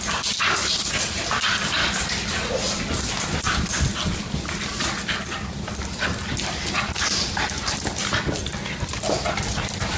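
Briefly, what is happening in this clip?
Two dogs play-wrestling on a hardwood floor: claws clicking and scrabbling on the wood, with occasional short vocal noises from the dogs.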